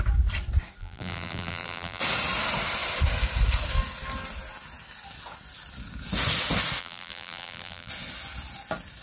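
Sizzling hiss on a hot surface, starting suddenly about half a second in and fading over several seconds, then starting again, weaker, about five and a half seconds in.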